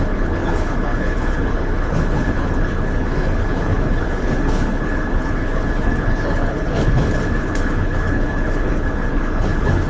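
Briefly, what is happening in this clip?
Steady running noise of a 117 series electric train, heard from the front of the train: wheels on rail with scattered light clicks and a faint steady high tone.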